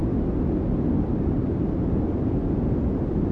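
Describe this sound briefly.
Steady, unchanging low rumbling noise, laid on as a calming background sound track.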